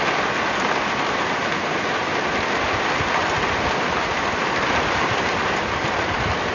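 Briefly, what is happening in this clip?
Steady rain falling on a flat roof, an even hiss with no distinct drops standing out.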